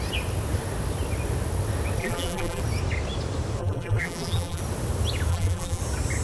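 Outdoor forest ambience: a steady high insect drone with many short, scattered bird chirps, over a steady low rumble.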